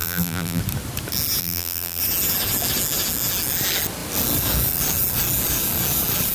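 Rasping fly line and reel as a hooked trout is played on a fly rod, in two stretches with a short break a little under four seconds in.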